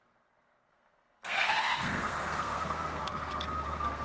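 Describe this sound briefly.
A click.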